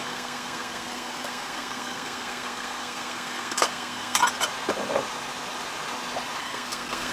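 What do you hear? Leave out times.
Pork short ribs sizzling as they sear in oil in an enamelled cast-iron Dutch oven: a steady hiss over a faint low hum.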